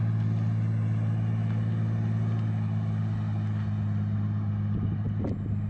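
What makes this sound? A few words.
truck engine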